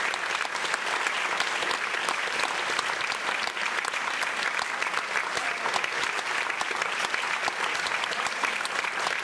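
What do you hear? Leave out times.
Audience applauding steadily: dense, continuous clapping from a full house.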